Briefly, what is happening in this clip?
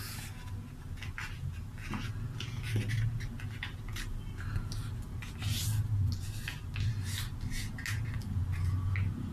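A sheet of paper being folded and creased by hand: irregular rustles and crackles as fingers press and run along the folds.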